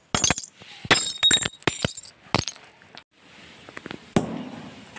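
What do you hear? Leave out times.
Hammer blows smashing glass beer bottles on concrete, each strike sharp with the clink and scatter of shards.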